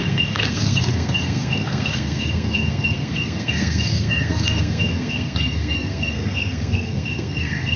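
An insect chirping in an even, steady string of short pulses on one high pitch. Light rustles and taps come from a paper sheet and a plastic ruler being handled.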